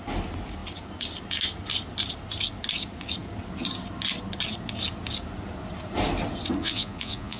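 Small metal spoon scraping brown powder out of a thin plastic cup into a tiny metal bowl: a run of light scrapes and ticks, the sharpest about one and a half seconds in.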